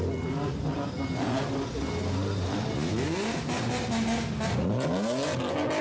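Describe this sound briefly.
Loud exhausts of lowered cars, several in turn, revving as they drive off. Engine pitch sweeps up and down.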